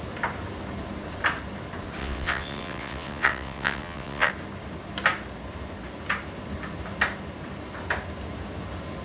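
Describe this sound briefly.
Indesit IDC8T3 condenser tumble dryer running: a steady hum from the motor and turning drum.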